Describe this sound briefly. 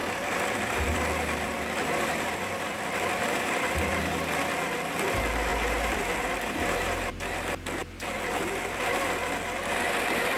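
The built-in conical burr grinder of a Breville Barista Express is running steadily, grinding espresso beans straight into the portafilter held in its cradle.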